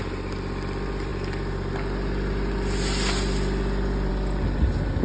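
Kubota L2501 compact tractor's three-cylinder diesel engine running steadily while it pulls a tree over by rope. About two and a half seconds in comes a crashing rustle as the tree's branches and leaves hit the ground. A few low thumps follow near the end.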